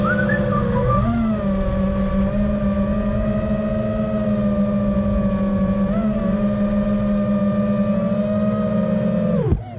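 Four brushless motors of a 5-inch FPV freestyle drone (T-Motor Velox 2306 1950KV on 6S, T-Motor Black Bird props) idling while the drone sits on the ground: a steady whine with two small blips in pitch, about 1.1 and 6.1 seconds in. It cuts off suddenly near the end.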